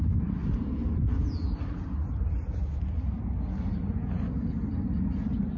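Low, uneven rumble of wind buffeting the microphone outdoors, swelling in gusts, with a faint short high chirp about one and a half seconds in.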